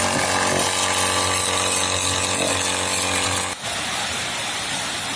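Small electric motor running on an 18650 battery pack with a steady, buzzing hum that cuts off suddenly about three and a half seconds in as its lead is disconnected.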